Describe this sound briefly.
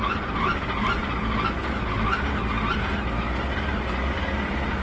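Race car engine running at speed, heard from inside the cockpit as a steady drone.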